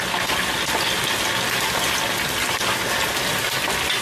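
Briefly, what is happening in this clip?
Raw chicken pieces frying in hot oil in a frying pan: a steady sizzle full of crackling pops.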